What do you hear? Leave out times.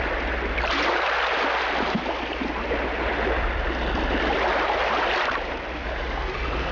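Sea waves washing onto a shore.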